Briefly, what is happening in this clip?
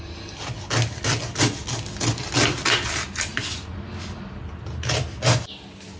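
Kitchen knife cutting through a raw jackfruit's tough, spiky rind on a wooden cutting board: a run of short cutting strokes and knocks of the blade on the board.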